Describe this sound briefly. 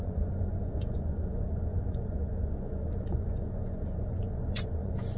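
Steady low rumble inside a car cabin.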